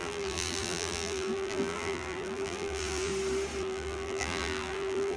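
Firefighter breathing through an SCBA facepiece and regulator: a hiss of air with each breath, every two to three seconds, over a steady machine hum.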